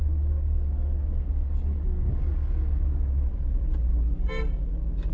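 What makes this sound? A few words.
vehicle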